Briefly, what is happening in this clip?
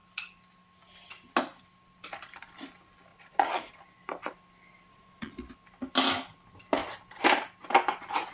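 Handling noises from unpacking a toy RC bulldozer: scattered clicks and taps of plastic parts and cardboard.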